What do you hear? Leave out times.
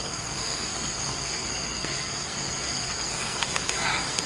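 Steady, faint, high-pitched insect chorus droning on two even pitches.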